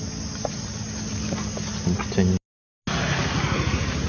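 Steady outdoor ambience: a continuous high hiss over a low rumble, with a few faint scattered sounds. The audio drops out completely for about half a second a little past halfway, then the ambience resumes slightly louder.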